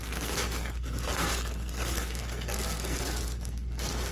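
Plastic packaging crinkling and rustling in irregular bursts as it is handled and opened by hand.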